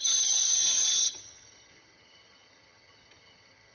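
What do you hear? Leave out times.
Tool grinder's wheel grinding the cutting edge of a fluted cutter.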